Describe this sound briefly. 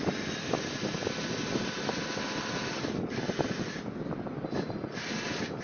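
Cordless drill boring into the edge of a chipboard panel.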